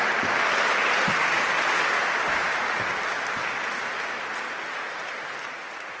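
Audience applauding, a dense steady clapping that fades away over the last few seconds.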